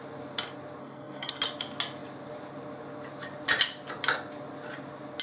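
Scattered metallic clinks and ticks of a spanner on the clamp nuts as the step-block clamps holding a vice to a milling machine table are tightened, busiest a little past halfway. A steady low hum runs underneath.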